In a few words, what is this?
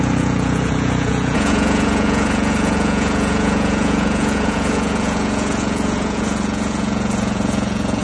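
snowblower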